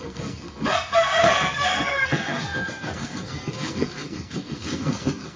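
A rooster crowing once, a single call of about two seconds that trails off downward, over a low, irregular background clatter.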